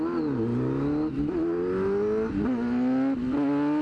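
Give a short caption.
Sport motorcycle engine revved hard several times while standing still, revving freely in neutral, each rev rising sharply and falling back.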